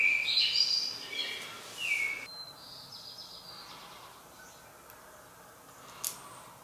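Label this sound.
bird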